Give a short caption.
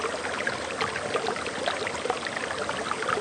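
Water flowing and splashing over a waterfall: a steady rushing babble made of many small splashes, even in level throughout.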